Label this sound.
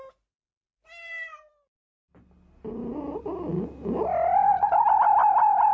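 cat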